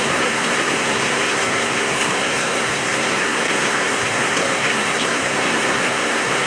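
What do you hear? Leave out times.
A steady, even hiss with a few faint scattered clicks.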